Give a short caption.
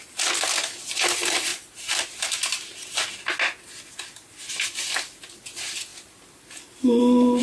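Paper pages rustling and crinkling in scattered bursts as a journal signature is handled and sewn into its cover with needle and thread.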